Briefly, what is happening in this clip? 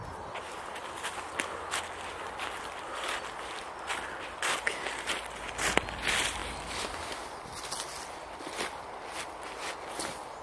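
Footsteps crunching and rustling through a thick layer of dry fallen leaves, in an irregular walking rhythm with sharp crackles among the steps.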